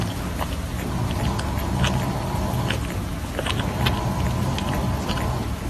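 Akita dog licking and grooming a ten-day-old puppy: irregular wet smacking and clicking of tongue and mouth, over a low steady hum.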